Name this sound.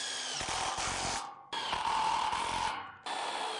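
power drill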